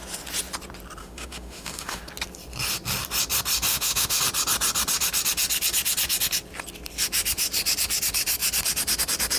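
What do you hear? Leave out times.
Hand sanding of an old wooden knife handle with a 120-grit sanding disc.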